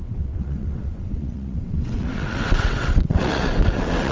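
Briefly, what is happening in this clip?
Wind buffeting an outdoor microphone.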